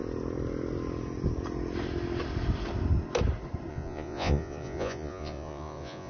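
Diesel helper locomotives running down into the tunnel: a steady low engine rumble whose engine note dies away about halfway in, with a few sharp knocks over it.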